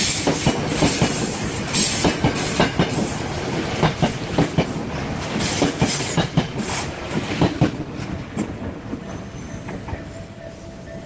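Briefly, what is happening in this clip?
Electric commuter train passing close by on ground-level track.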